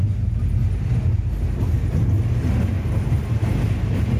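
Passenger train running along the track, a steady low rumble heard from inside the carriage.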